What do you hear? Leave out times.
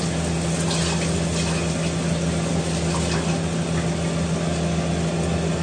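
Butter melting and sizzling in a frying pan of hot bacon drippings: a steady frying hiss with a constant low hum beneath it.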